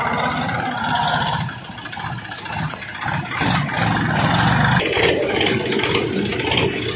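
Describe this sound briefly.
Diesel farm tractor engines running under load while pulling trailers over a dirt track, the engine note rising and falling as the tractors drive.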